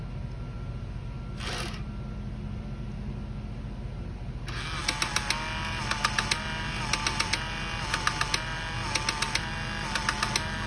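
The small electric motor and plastic gearbox of a Radio Shack radio-controlled Sherman tank running under test. The motor starts about four and a half seconds in, giving a steady whine with clusters of three or four sharp clicks about once a second.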